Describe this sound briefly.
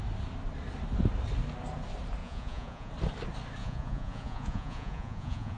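Wind buffeting the microphone as a steady low rumble, with a few short knocks of footsteps on a concrete slab.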